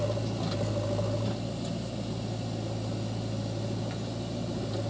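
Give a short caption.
Diesel engines of a JCB 3DX backhoe loader and a tractor idling steadily: an even low hum with a higher drone that fades out now and then.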